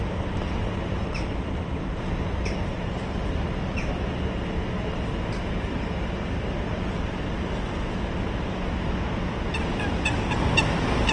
Prinsessegracht, Den Haag, Pays-Bas - Ambience in the street
In the street in front of Royal Academy of Art, Zoom H3-VR